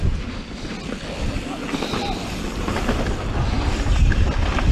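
Wind rumbling on an action camera's microphone as a mountain bike rolls fast down a dirt trail, with the tyres running over dirt and the bike rattling underneath.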